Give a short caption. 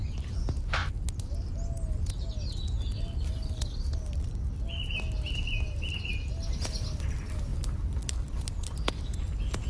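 Songbirds chirping.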